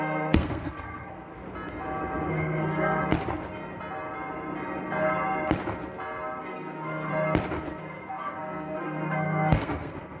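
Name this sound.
gunshots and bells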